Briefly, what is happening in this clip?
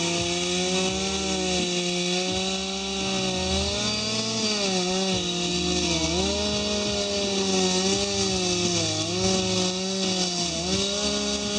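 Two-stroke chainsaw cutting into a wooden log for a carving, running hard, its engine pitch rising and falling as it cuts.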